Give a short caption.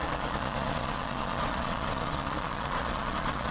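John Deere four-cylinder diesel engine of a Raygo Barco Mill 100 milling machine idling steadily.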